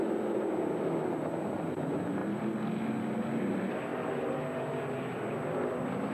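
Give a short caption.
Dirt late model race car engines running together at low pace-lap speed behind the pace car: a steady, mixed engine rumble with several pitches that shift slightly, and no sharp accelerations.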